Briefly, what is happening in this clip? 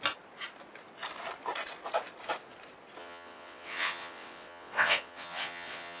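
Baking parchment rustling and crinkling in irregular bursts as it is pulled tight and rolled around a roll cake, with a few sharp snaps of the paper.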